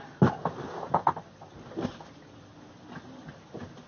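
A person getting up from an office chair and moving off: one knock about half a second in, then a few lighter clicks and taps that thin out to faint ticks.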